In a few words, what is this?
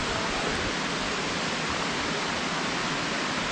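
camera handling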